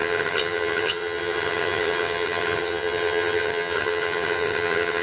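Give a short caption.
Electric stand mixer running steadily, its flat beater turning a thin mix of milk, egg and flour in a stainless steel bowl, a steady hum.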